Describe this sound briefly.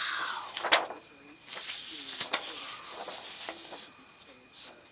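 Large sheets of scrapbooking paper rustling and sliding against each other as they are lifted and turned over by hand, with a few sharp paper crackles.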